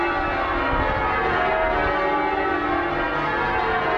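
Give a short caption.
Church tower bells ringing a continuous peal, many bells struck one after another in a repeating stepped sequence, in the manner of change ringing.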